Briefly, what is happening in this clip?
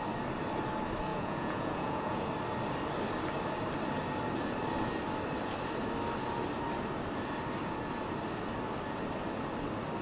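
Steady running noise of a moving vehicle, even in level throughout, with a faint steady whine above it.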